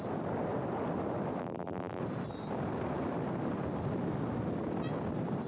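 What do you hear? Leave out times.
Wind rushing over the microphone with road and engine noise from a moving two-wheeler, steady throughout.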